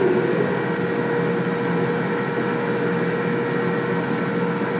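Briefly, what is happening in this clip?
Steady Lynx helicopter noise played through loudspeakers, a constant mechanical din with several steady tones, mixed with the whir of a small quadcopter's rotors as it hovers.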